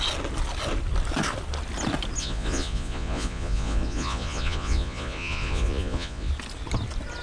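People eating by hand, crunching crispy fried vathal (sun-dried fryums); a few sharp crunches stand out, about a second in and near the end, over a low rumble of wind on the microphone.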